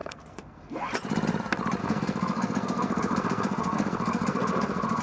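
Portable inverter generator's 149cc four-stroke engine recoil pull-started: about a second in it spins up on a single pull, catches at once and settles into a steady run.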